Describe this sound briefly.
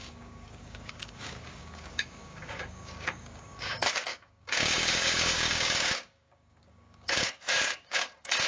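Ryobi cordless impact driver with a socket running bolts through the push-bar bracket into the truck's frame. It hammers in one long run.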